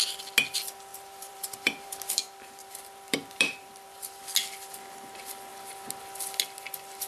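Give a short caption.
Steel parts of a TS-210 lathe's three-jaw chuck clinking and clicking as the scroll is worked back into the chuck body by hand and with a small screwdriver.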